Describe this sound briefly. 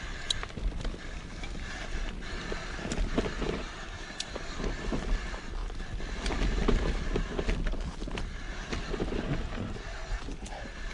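Mountain bike descending a rough, stony trail: tyres rolling and crunching over rock and gravel while the bike rattles and knocks over the bumps.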